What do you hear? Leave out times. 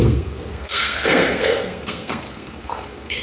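Close-up eating sounds: wet chewing, lip-smacking and squishing as people eat rice and fish curry with their hands, in irregular bursts.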